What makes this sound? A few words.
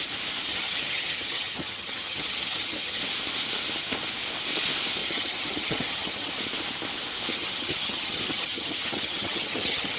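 firework fountain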